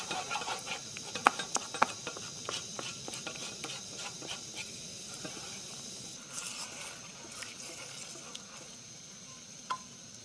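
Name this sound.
cooking pan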